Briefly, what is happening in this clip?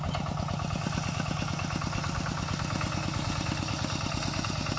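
Kubota RT120 walking tractor's single-cylinder diesel engine running steadily with an even, fast chug while it pulls a disc plough through dry soil.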